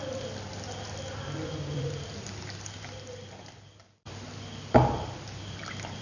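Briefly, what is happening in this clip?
A wire whisk stirring muffin batter in a glass bowl: soft, wet scraping and swishing.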